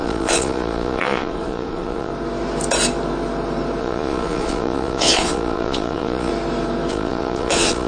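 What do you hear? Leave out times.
A metal spoon clinking now and then against a mixing bowl and a glass baking dish as dollops of cream cheese mixture are spooned out: about ten scattered clinks.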